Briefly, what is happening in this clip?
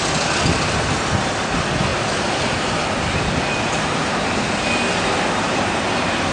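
Steady outdoor traffic noise, an even wash of passing vehicles with no distinct events standing out.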